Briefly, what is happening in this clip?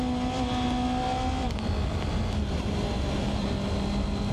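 Honda CB650R's inline-four engine on the move.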